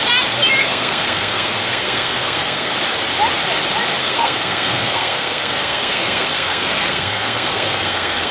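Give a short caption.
Shallow river rapids rushing steadily over rocks.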